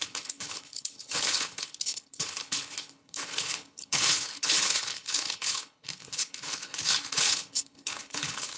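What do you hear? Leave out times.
Small copper euro-cent coins clinking and jingling against each other and an orange plastic bowl as hands scoop and sift through a heap of them: an irregular run of metallic clatters, with a few louder bursts where handfuls are dropped back.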